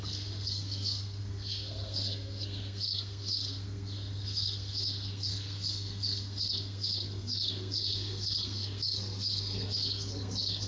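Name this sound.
bird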